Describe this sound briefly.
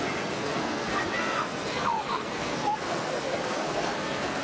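Surf washing steadily onto a beach.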